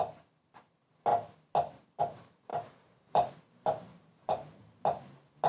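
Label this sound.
mortar and pestle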